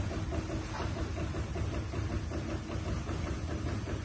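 TRUMPF TruPunch 5000 CNC punch press working sheet metal: a rapid, even train of punching strokes over a steady low machine hum.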